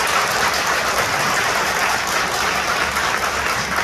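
Audience applauding steadily, a dense clapping with no voices over it.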